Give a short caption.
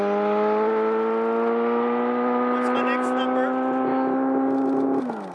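Sport motorcycle engine blipping, its note sagging as the bike pulls away from a standstill.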